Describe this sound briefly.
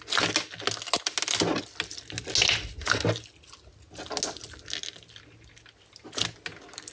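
Thick glossy slime kneaded, pressed and stretched by hand, giving quick sticky clicks and pops.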